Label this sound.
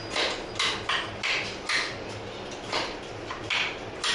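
abacus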